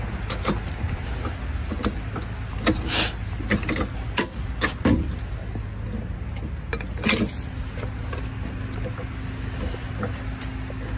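A handful of sharp knocks and clanks, the loudest about halfway through, as a floor jack and lug wrench are handled during a tire change, over a steady low rumble. A steady low hum joins about two-thirds of the way through.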